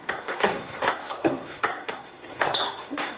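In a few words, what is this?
table tennis ball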